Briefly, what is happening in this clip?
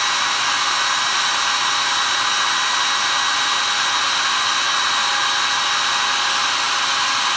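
Conair Cord-Keeper 1875 hair dryer running steadily: a rushing stream of air with a thin, steady high whine.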